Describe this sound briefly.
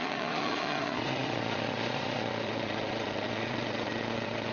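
Small Husqvarna two-stroke chainsaw running and cutting into wood while carving, its engine pitch dipping and rising again and again as the throttle is worked, with steadier stretches at high speed in between.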